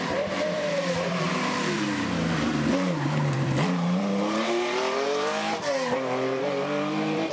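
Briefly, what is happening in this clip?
Historic rally car engines revving hard through a bend. The pitch climbs and drops again and again as the cars brake, change gear and accelerate away.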